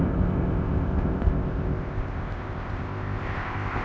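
Chevrolet Camaro Z28's V8 engine running steadily at speed, with steady road and wind noise under it.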